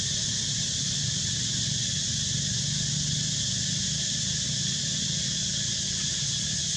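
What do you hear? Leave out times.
Steady, unbroken drone of cicadas with a fainter low rumble underneath.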